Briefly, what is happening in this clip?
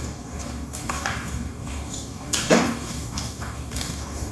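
Eating at the table: scattered clicks of chopsticks against dishes and chewing, over a low steady hum.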